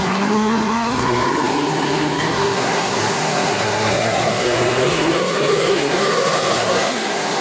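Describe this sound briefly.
Mini rod pulling tractor's engine running at full throttle while dragging the pulling sled.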